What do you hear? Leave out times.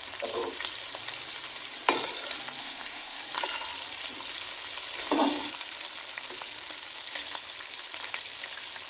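Marinated chicken pieces shallow-frying in hot oil in a metal pan: a steady sizzle, broken now and then by sharp scrapes and clacks of a slotted metal spatula turning the pieces.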